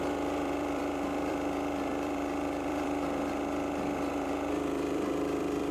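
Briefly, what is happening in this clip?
Matsumoto MDG-20 SSE silent generator's air-cooled two-cylinder 1247 cc direct-injection diesel engine running steadily with no load on it.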